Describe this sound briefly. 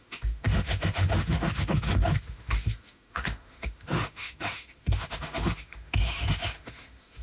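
A foam ink-blending dauber is scrubbed over the edges of a paper journal page in runs of quick rubbing strokes, with short pauses between them. The edges are being inked to make the page look aged.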